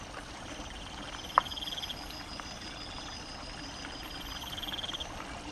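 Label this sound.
insects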